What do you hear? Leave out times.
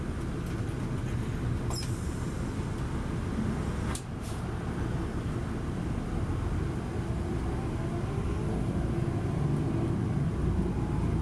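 Inside a NABI 40-SFW transit bus cruising at highway speed: the steady rumble of its rear-mounted Cummins ISL9 diesel and tyre and road noise.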